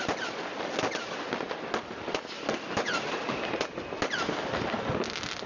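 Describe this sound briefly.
Fireworks: many rockets and firecrackers going off in quick succession, a dense, unbroken run of bangs and crackles.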